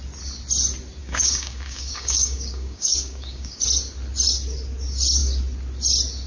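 A bird chirping over and over, a short high call about every two-thirds of a second, over a low steady rumble.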